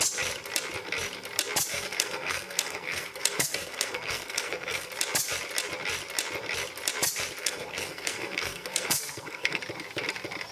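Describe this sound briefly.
A 1½ HP Worthington hit-and-miss engine, just hand-started from cold, running with a steady rapid clatter of its valve gear and flywheels.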